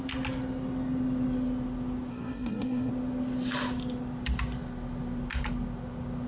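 Computer keyboard keys and mouse buttons clicking now and then, a dozen or so short clicks with a quick run of them near the end. A steady low hum runs under them.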